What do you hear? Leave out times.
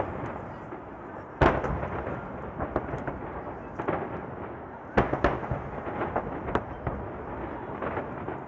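Dense barrage of aerial firework shells bursting in quick succession.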